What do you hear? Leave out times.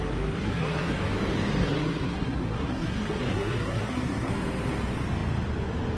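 Street traffic: a steady wash of cars and engines going by on a town street.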